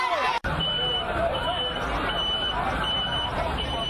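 Vehicle warning beeper, of the reversing-alarm kind, sounding a high beep about every three-quarters of a second over a low engine rumble and faint voices. It starts just after a brief drop-out about half a second in.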